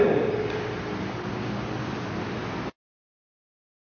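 A man's voice trailing off at the very start, then a steady hiss of background noise from an old video recording. The noise cuts off abruptly into dead silence about three seconds in.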